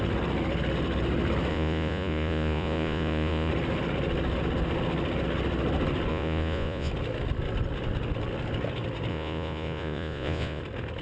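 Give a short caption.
Evinrude outboard motor running under way while towing a tube, with water noise around it; the engine note dips and comes back up a couple of times.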